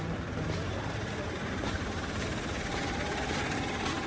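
Street noise with a motor vehicle's engine running nearby, a steady low rumble.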